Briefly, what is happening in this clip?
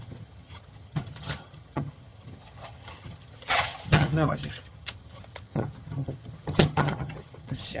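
Cases and boxes being lifted and set down on the wooden bed of an old truck.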